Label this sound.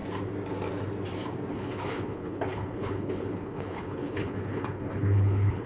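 spatula stirring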